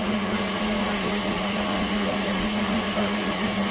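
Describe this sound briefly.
Steady electrical hum with a fan-like whir from running workshop equipment, one low tone held without change.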